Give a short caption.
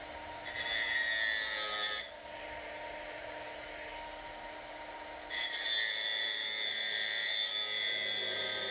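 Cordless angle grinder with a cutting disc cutting the top off a metal headlight reflector. The motor whines steadily while the disc runs free.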